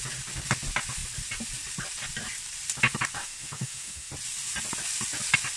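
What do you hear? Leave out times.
Bacon and chopped vegetables sizzling in a frying pan, with a steady hiss. They are stirred with a plastic spatula that scrapes and clicks against the pan many times at irregular intervals.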